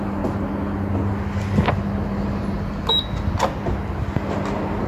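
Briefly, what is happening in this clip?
Lift call button pressed on a Stannah passenger lift landing panel.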